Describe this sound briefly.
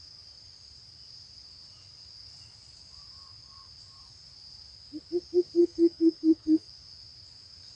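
Steady high insect buzz throughout.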